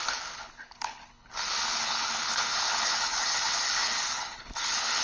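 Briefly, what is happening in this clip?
Small cordless drill running in three bursts as it drives a long bolt up into the ribber stopper of a sock knitting machine.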